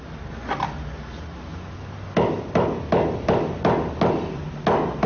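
A hammer striking a leather-covered sliotar (hurling ball) on a wooden block. The sharp, rhythmic blows start a little over two seconds in, about three a second. Hammering the ball rounds its joints and sets the stitches of the leather casing.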